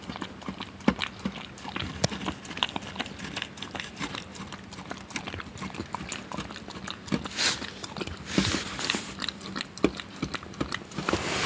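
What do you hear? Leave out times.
A dog licking and lapping thick viili (Finnish fermented milk) out of a plastic tub: a rapid, continuous run of wet licks and tongue clicks.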